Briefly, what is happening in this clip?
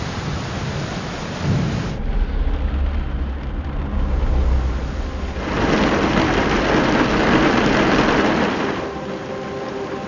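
Steady heavy rain with rolling thunder.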